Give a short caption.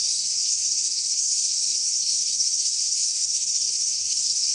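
Cicadas singing in a loud, unbroken high-pitched chorus: robust cicadas (minmin-zemi, Hyalessa maculaticollis) together with large brown cicadas (abura-zemi, Graptopsaltria nigrofuscata), a steady summer drone with no pauses.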